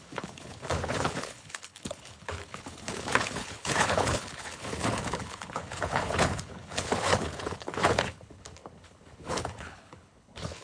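A fabric snowmobile cover rustling and crinkling in irregular bursts as it is dragged and tugged over the snowmobile, with a few dull thumps.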